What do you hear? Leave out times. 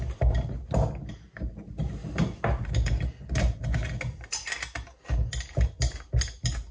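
Chainsaw mill parts being assembled by hand: irregular clinks and clicks of steel bolts and nuts against the aluminium frame, with occasional dull thunks as pieces are set down, in bursts with a couple of short pauses.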